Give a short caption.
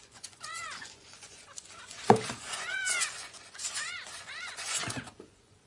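Kittens mewing: several short, high calls that rise and fall.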